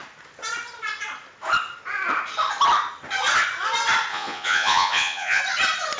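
High-pitched voices of young people squealing and talking excitedly, quieter at first and loud and continuous from about one and a half seconds in.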